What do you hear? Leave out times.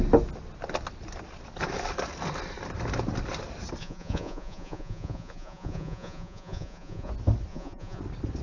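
A few knocks and clicks of things being handled inside a parked car's cabin, over a low background.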